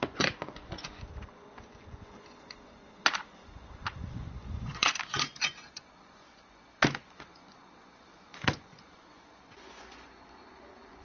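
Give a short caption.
Rusty steel parts of an old kitchen scale's lever mechanism clinking and knocking as they are handled and worked loose with pliers. The clicks are irregular.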